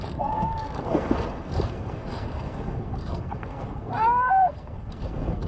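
Wind on the microphone and water rushing against the hull of a small round skiff as it is pulled along by a hooked fish. Two short high cries cut through it, one about half a second in and a louder one near the end.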